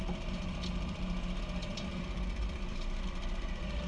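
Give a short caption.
Tractor engine running steadily while hauling a Sittler compost windrow turner through a compost windrow.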